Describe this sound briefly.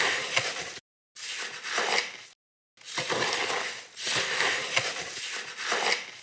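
A small metal pointing trowel scraping and smoothing wet concrete.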